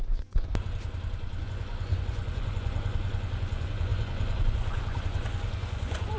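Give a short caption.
Side-by-side utility vehicle's engine idling close by: a steady low rumble.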